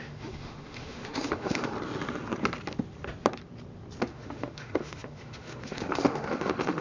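A plastic ball rolling round the channel of a circular cat track toy, rattling in two stretches, with sharp knocks in between as a kitten bats at the ball and its paws hit the plastic rim.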